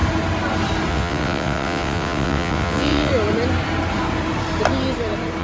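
Restaurant ambience: indistinct background voices over a steady low rumble and hum, with one sharp click about four and a half seconds in.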